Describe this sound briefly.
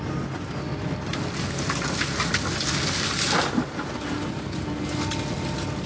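Doosan excavator's diesel engine running steadily, heard from inside the cab, while the bucket drags brush. A few clicks.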